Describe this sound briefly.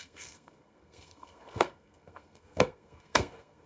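A person moving about on a leather couch: a couple of light rustles.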